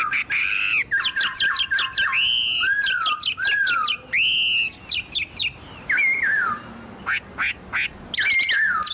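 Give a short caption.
Chinese hwamei and black-throated laughingthrush singing: a near-continuous run of loud, varied whistled phrases, with rising and falling slurs and fast runs of repeated notes.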